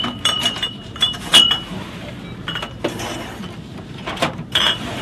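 Glass beer bottles clinking against each other and the shelf as they are handled and slid forward, a run of sharp, ringing clinks.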